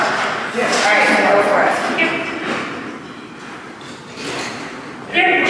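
A voice speaking, indistinct and echoing in a large hall, in two stretches: one early, then a lull, and speech again near the end.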